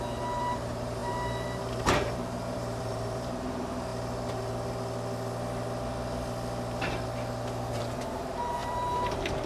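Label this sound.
excavator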